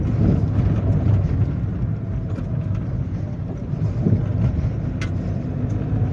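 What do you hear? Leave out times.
Small Suzuki car driving, its engine and road noise heard from inside the cabin as a steady low rumble.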